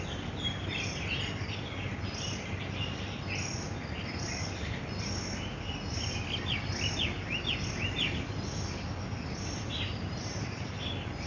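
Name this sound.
ambient noise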